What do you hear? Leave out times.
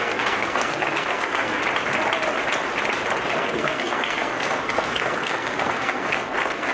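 Crowd applauding: many hands clapping densely and steadily, with voices mixed in.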